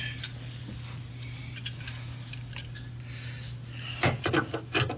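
A steady low hum, then from about four seconds in a few sharp metallic clicks and clanks from adjustable pliers being brought onto a brass gate valve's packing nut.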